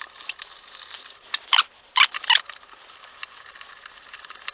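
Small clicks and faint scratching of a screwdriver working at a plastic outlet cover plate as it is fastened on, with three louder, sharper clicks close together around the middle.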